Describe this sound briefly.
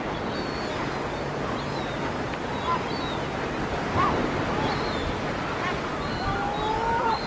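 Steady coastal outdoor hiss of wind and distant sea.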